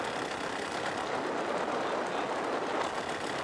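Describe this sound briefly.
Converted Husqvarna chainsaw two-stroke engine powering a giant-scale radio-control plane, running steadily during a taxi test, heard from a camera mounted on the plane.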